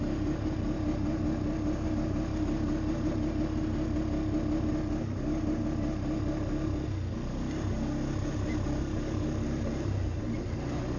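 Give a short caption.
ATV engine running while riding along a dirt trail.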